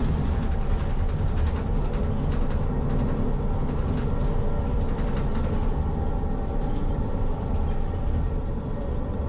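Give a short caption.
City bus engine and road noise heard from inside the cabin: a steady low rumble.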